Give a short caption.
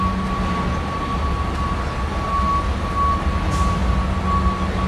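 Steady city street noise: a low rumble with a constant high whine.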